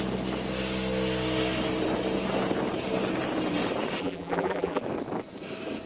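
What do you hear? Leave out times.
Diesel engine of a Cat CB10 tandem asphalt roller running at a steady speed as it drives along.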